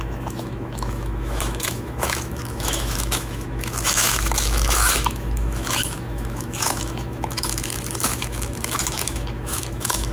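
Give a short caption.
A large husky biting and chewing raw cabbage leaves. It gives irregular crisp crunches with pauses between the bites.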